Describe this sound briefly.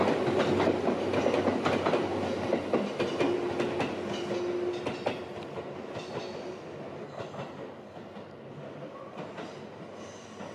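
Seibu 10000 series 'New Red Arrow' limited express electric train passing close without stopping, its wheels clattering rapidly over the rail joints.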